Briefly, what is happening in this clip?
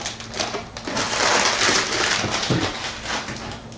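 Foil wrappers of Topps Chrome baseball card packs crinkling and tearing as the packs are opened, with the cards sliding and tapping as they are handled and stacked, in irregular bursts of rustling.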